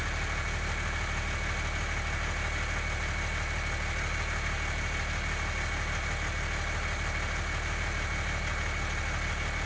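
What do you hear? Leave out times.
A steady, unchanging truck engine idling sound with a low hum and a thin constant whine.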